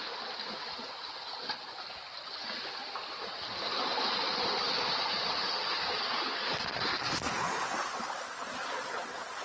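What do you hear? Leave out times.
Muddy stream water splashing and sloshing as elephants wade and push at each other in it, over the rush of the flowing stream.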